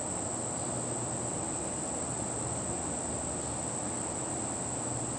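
Insects trilling in one steady, unbroken high-pitched note, over a low even background rumble.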